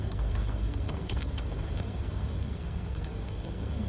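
Scattered clicks of a computer mouse and keyboard while a web form is filled in: a quick run of clicks in the first two seconds, then a pair just after the third second, over a steady low hum.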